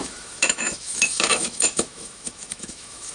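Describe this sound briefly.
Small steel washers and bearing parts from a Bosch GBH 11 DE rotary hammer clinking against each other and tapping on a wooden workbench as they are picked up and sorted.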